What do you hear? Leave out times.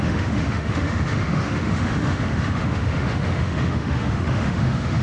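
Diesel freight train sound running steadily.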